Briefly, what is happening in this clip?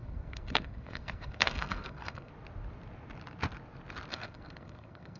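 Plastic zip-lock bag crinkling and its seal being pulled open, with scattered sharp clicks and crackles.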